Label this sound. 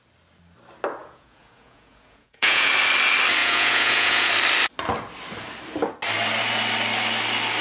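drill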